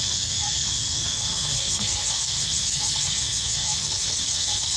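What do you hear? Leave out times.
Steady high-pitched insect chorus.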